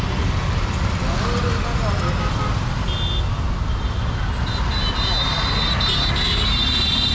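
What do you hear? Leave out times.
Busy road traffic: a steady low rumble with a crowd of voices, cut by repeated short, high-pitched horn toots.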